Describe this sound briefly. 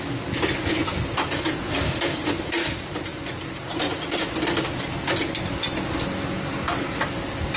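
Irregular sharp metallic clicks and ticks of a wrench at work on the automatic transmission pan bolts, in two clusters, over a steady low hum.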